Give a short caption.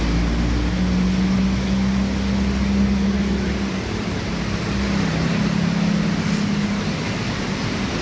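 Heavy rain pouring steadily on a city street, with the low rumble of cars, motorcycles and a truck driving through the downpour.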